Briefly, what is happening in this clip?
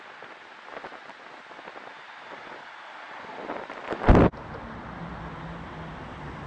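Road traffic on a multi-lane city street.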